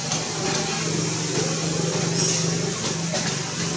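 A steady low engine hum, swelling a little in the middle seconds, with indistinct voices under it.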